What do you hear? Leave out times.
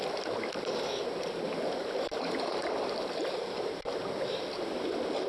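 Seawater sloshing and splashing against a camera held at the waterline while swimming.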